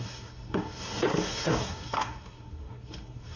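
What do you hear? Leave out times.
Cardboard boxes being handled and a shipping box pulled open: irregular knocks, scrapes and rustling of cardboard in bursts.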